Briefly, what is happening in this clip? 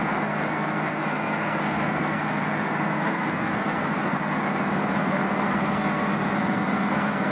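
Large Lister diesel generator engine running steadily at constant speed, a continuous hum with a strong low drone and no change in pitch.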